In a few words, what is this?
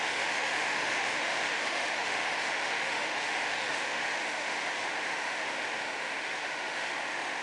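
audience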